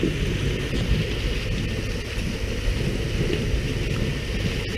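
Steady low rumble of a fishing boat's engine, with a rain-like hiss of water spattering on the sea surface beside the hull and wind on the microphone.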